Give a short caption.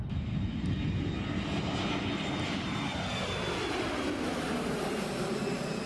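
Citilink Airbus A320's twin jet engines running at high power as the airliner rolls past along the runway and away.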